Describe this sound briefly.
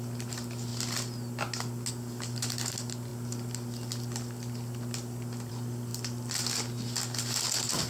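Intermittent crinkling of paper and light clicks as a latex-gloved hand handles a small painted figurine.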